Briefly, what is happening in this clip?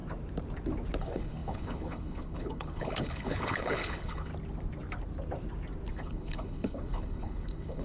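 Water slapping against an aluminum boat's hull with wind on the microphone, a low steady hum and scattered small knocks of gear on the boat.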